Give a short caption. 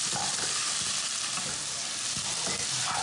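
Okra pieces sizzling in hot oil with ground spices in a nonstick wok, a steady frying hiss.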